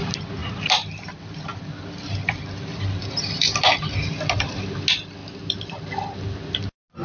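Meat grinder pushing cooked beef and lentil mixture out through its plate: soft squishing of the mince, with a few sharp clicks over a faint steady hum.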